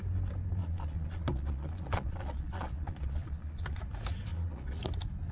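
Hands groping among wiring harnesses and plastic trim behind a car's dashboard, making scattered small clicks and rustles, over a steady low hum.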